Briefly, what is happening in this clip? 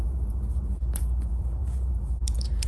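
Sharp little clicks as cut-off nickel shell casings are pushed one by one into the chambers of a six-gun oil cap's cylinder, a few single clicks and two short clusters, over a steady low hum.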